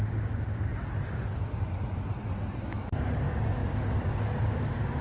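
A steady low engine rumble, with a brief dropout about halfway through.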